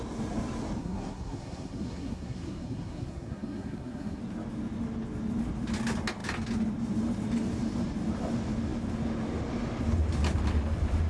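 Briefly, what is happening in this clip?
Electric Lisbon tram heard from on board as it runs along street track: a steady hum and rumble of motor and wheels on rail, with occasional sharp clicks.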